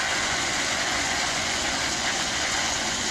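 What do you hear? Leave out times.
A dump truck's diesel engine runs steadily as a load of crushed stone pours out of the open tailgate onto the ground in a continuous stream.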